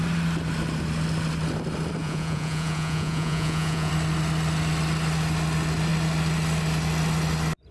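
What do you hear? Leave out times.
John Deere 8320R tractor engine running steadily under load with a loud, even drone while pulling a planter.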